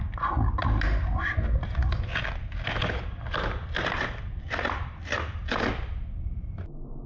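A strip of paper torn off a card in a series of short rips and rustles, ending about six seconds in.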